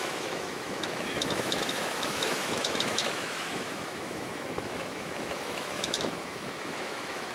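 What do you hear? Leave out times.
Road traffic passing on a wet street, a steady rushing hiss with vehicles swelling past.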